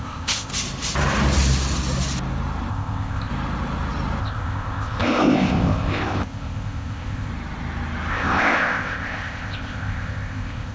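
Car engine idling steadily, heard close to its foil-wrapped exhaust pipe, as a low, even hum. A few brief rustling and handling noises sound over it.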